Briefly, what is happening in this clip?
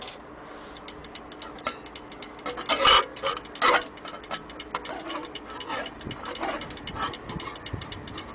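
Antique Ansonia metal-case mantel clock ticking steadily, its brass movement running.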